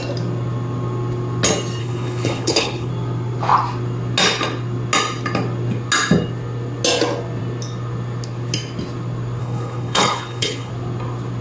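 Metal kitchen tongs clicking and tapping against glass dishes, about fifteen short, sharp taps at irregular intervals. A faint steady hum runs underneath.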